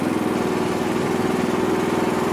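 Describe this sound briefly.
The Harbor Freight 65162 trencher's engine running steadily at about 2,400 RPM, driving its hydraulic pump while the boom cylinders raise and lower the arm.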